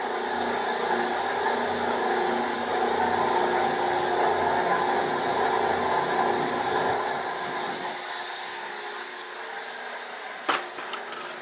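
A ribbon mixer's 10 HP direct-drive motor and heavy-duty gearbox running steadily, turning the stainless ribbon agitator in the empty trough. About seven and a half seconds in, the low part of the sound drops away and the rest slowly fades. There is one sharp click about ten and a half seconds in.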